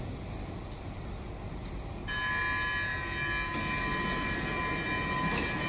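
Stockholm metro train running with a steady low rumble; about two and a half seconds in, a high steady whine of several tones sets in and holds, and a loud low thump comes near the end.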